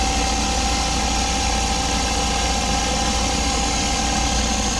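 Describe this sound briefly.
Pressure washer engine running steadily at constant speed, one unbroken tone with no change in pitch or level.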